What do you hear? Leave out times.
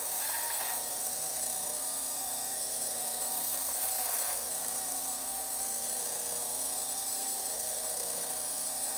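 Wilmont belt grinder running steadily on its single-speed motor, the belt whirring over the wheels of a waterfall platen while a knife blade is held against it. The sound swells briefly a few times, as the blade is pressed in to grind out vertical lines.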